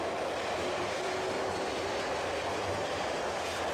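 CNR Changchun DKZ16 metro train accelerating out of the station past the platform: a steady, loud rush of wheels and running gear from the cars going by.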